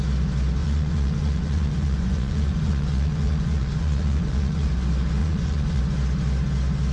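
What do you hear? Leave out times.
Single-engine floatplane's propeller engine running steadily while it taxis on the water, heard from inside the cockpit.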